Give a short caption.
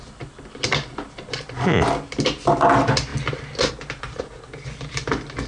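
Hard plastic pieces of a Hasbro Potato Head toy clicking, knocking and rubbing as they are pushed and lined up onto the body's peg holes. A few sharp clicks stand out.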